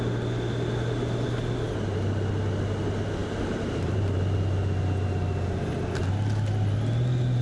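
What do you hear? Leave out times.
Vehicle engine running under way with road noise. Its pitch steps down and back up several times as the speed changes.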